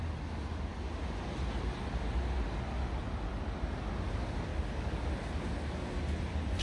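Steady urban street traffic noise with a heavy low rumble, and a couple of short sharp clicks about six and a half seconds in.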